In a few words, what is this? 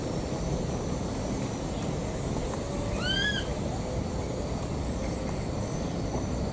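monkey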